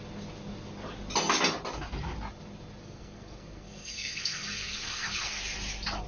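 A metal colander clattering against the sink and pans about a second in, then a kitchen tap running for about two seconds.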